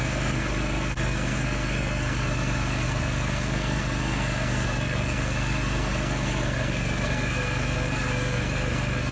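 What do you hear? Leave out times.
ATV engine running steadily at a low, even speed while the quad creeps along a grassy trail.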